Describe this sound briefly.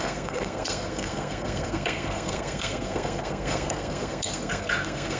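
Metal spoon clinking against a small ceramic bowl, several separate sharp clinks spread out.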